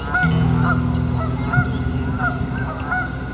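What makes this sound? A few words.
goose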